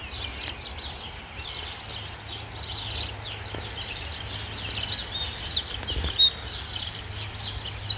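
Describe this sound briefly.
Wild birds singing and chirping in the hedgerows.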